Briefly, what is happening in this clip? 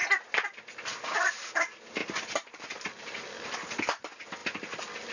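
Knocks and clatter of a small basketball hitting a mini wall-mounted hoop, its backboard and the surrounding wall and floor during repeated shots, with several short high, wavering calls heard a few times.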